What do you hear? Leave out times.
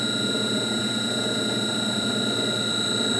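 Small metal lathe running steadily with a tool cutting a 45-degree chamfer in the bore of a model engine head, a steady high-pitched whine over a low running hum.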